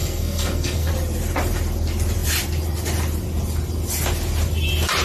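Board eraser wiping a whiteboard in a few soft swishing strokes, with a sharper swish near the end, over a steady low hum.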